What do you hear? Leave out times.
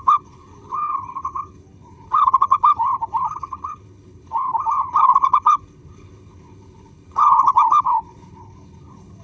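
Zebra dove (perkutut) cooing.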